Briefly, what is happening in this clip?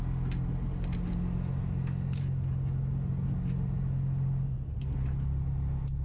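Steady low rumble of an idling engine, with scattered small metallic clicks and clinks of crimping pliers and wire connectors being handled.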